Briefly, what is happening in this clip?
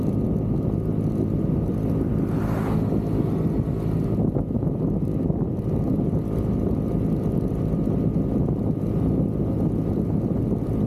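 Vespa GTV 300 scooter's single-cylinder four-stroke engine running steadily at cruising speed.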